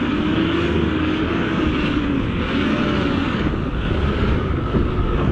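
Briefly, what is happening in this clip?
Hydrema 922C articulated dump truck's diesel engine working hard as the truck drives through deep mud, its pitch rising and falling with the revs.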